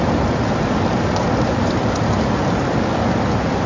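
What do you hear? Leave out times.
Heavy rain pouring steadily onto a wet surface: an even, unbroken hiss of splashing with scattered sharper drop ticks.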